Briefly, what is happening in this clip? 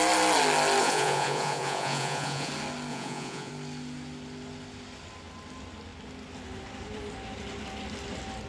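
Injected Fiat altered drag car's engine: a loud, rough rumble at the starting line.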